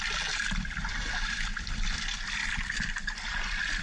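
Seawater splashing and trickling around a small fishing boat's hull and wet net, a steady rushing hiss with scattered small knocks.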